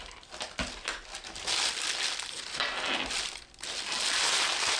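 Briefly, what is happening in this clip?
Hands handling cosmetic bottles and a cream jar, with light clicks and taps, over rustling tissue paper.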